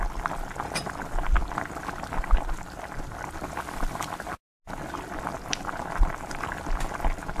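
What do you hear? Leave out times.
Chopped onions sizzling and crackling in hot oil in a miniature steel kadai.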